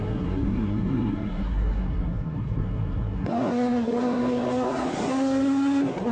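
In-cabin sound of an Infiniti G35 coupe's V6 engine running hard under load. About three and a half seconds in, it cuts to the inside of a Toyota AE86, whose four-cylinder engine revs high with a brighter note and dips briefly twice as the throttle or gear changes.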